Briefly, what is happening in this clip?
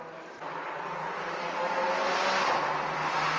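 Race car engines heard from the roadside.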